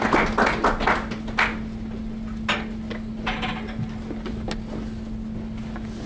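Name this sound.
handling noise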